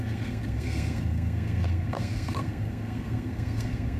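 A flat dry brush dabbing pigment onto a plastic model tank's hull: a few faint soft taps and scratches, two of them about two seconds in and one near the end, over a steady low hum.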